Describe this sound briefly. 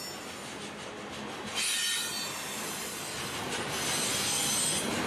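Double-stack intermodal freight train rolling past: a steady rumble and clatter of steel wheels on rail, broken by several bursts of high-pitched wheel squeal.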